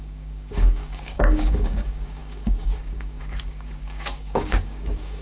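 Tarot cards being handled and laid down on a cloth-covered table: a few short taps and slides, the sharpest about a second in, over a faint steady hum.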